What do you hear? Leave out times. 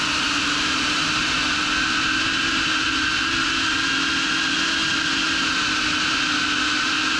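Brushless motors and propellers of an HGLRC Veyron 35 CR pusher cinewhoop FPV quadcopter in flight, a steady whine recorded on the drone itself.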